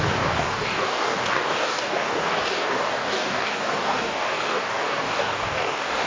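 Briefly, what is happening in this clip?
Steady rush of shallow flowing creek water, with now and then a low buffet of wind on the microphone.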